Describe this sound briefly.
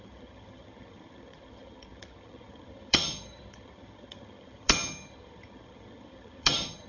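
Hammer striking a hand-held punch set on the red-hot steel ring of a forged bottle opener on the anvil, raising the rounded bump that catches the cap.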